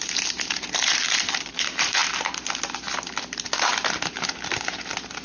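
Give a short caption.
Foil wrapper of a 1998-99 Topps Finest Series 1 card pack being torn open and crinkled by hand.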